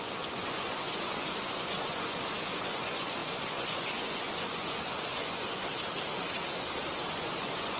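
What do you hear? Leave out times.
Rain falling steadily onto a wet surface, an even, unbroken hiss of many drops.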